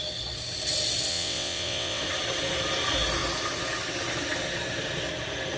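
Toilet tank filling: water hisses steadily through the supply line and fill valve, getting louder about half a second in as the shut-off valve under the tank is opened further.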